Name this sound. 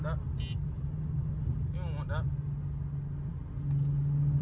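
car engine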